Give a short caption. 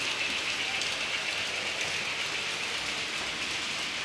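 TT-scale model steam trains with coaches running on the layout's track: a steady rushing hiss of running sound with fine rapid ticking.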